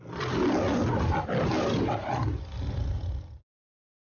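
Lion roar with a deep rumble underneath, swelling in, surging again about a third of the way through, and cutting off suddenly before the end.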